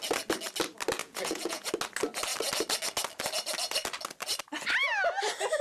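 A din of hand-made percussive noise, rapid taps and clicks several a second from a hand drum, gloved hands and a pencil on a tin can, imitating a chorus of calling insects. About five seconds in, it gives way to laughing voices sliding up and down in pitch.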